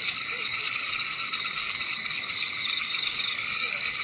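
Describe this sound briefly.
Dense night chorus of calling animals: high, fast trilling that carries on throughout.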